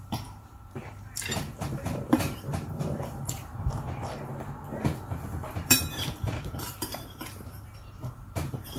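Close-up eating sounds: chewing and handling of food, with a metal spoon clinking against the plate and a ceramic bowl a few times.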